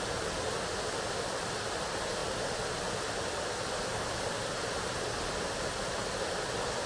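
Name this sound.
fountain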